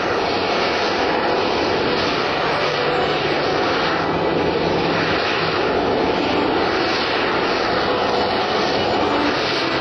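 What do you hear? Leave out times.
BAe Harrier GR9's Rolls-Royce Pegasus vectored-thrust turbofan running at high power while the jet hovers and creeps along in jet-borne slow flight, gear down. It makes a loud, steady rushing jet noise that swells and eases slightly as the aircraft drifts.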